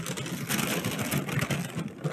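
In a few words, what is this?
paper bag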